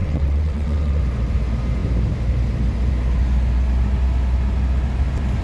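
Steady in-cabin noise of a car cruising on a highway at about 85 km/h, engine near 2,000 rpm: a constant low rumble of engine and tyres on the road.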